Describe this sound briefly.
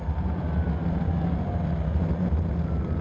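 Six-wheel DIY electric skateboard riding on asphalt: a loud, steady rumble of the wheels rolling on the road, with a faint electric motor whine that glides up and down with speed.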